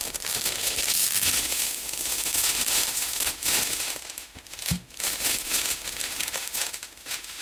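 Plastic shrink wrap being peeled and torn off a cardboard box, a dense crinkling that is loudest a little over half a second in. A single thump about four and a half seconds in.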